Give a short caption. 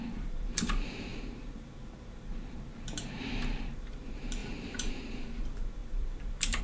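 Computer keyboard keys being tapped: irregular single clicks and short runs of two or three, with pauses between.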